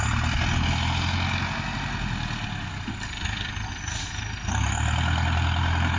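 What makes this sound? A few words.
tractor engine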